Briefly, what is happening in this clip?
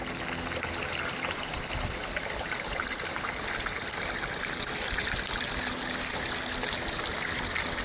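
Small woodland creek trickling and babbling over flat rocks: a steady rush of running water.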